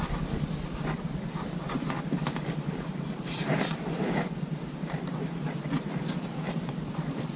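Jacket fabric rubbing on a chest-mounted action camera's microphone: uneven swishing and rustling, with brief scratchy bursts a few times, over a faint steady low hum.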